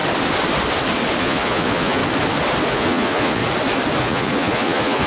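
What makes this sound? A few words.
stream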